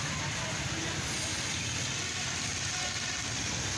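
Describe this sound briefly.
Potato fries deep-frying in steel pots of hot oil, a steady sizzle, mixed with street traffic and people talking.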